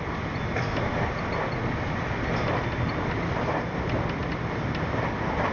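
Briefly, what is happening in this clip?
Interior running noise of a JR West 521 series 0 electric train between stations: a steady rumble of wheels on rails with scattered clicks from the track.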